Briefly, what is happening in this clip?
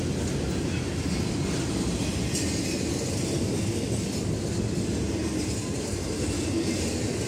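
Loaded intermodal freight cars (container well cars and trailer flatcars) rolling past close by, a steady rolling noise of steel wheels on rail.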